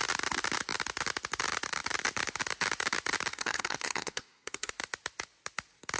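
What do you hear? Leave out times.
Firework ground fountain spraying crackling sparks, giving off a dense, rapid crackle with a few brief lulls.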